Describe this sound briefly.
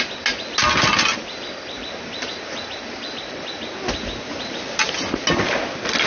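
Scattered sharp knocks.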